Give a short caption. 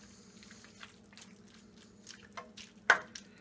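A spoon stirring pasta through thick tomato sauce in a frying pan.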